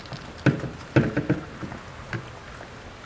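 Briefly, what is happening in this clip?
Plastic parts of an opened-up action figure being handled, giving scattered sharp clicks and knocks.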